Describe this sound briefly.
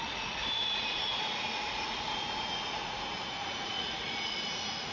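Airbus A380's four jet engines at taxi power as the airliner turns on the taxiway: a steady rush of engine noise with high whining tones that slowly drift lower in pitch.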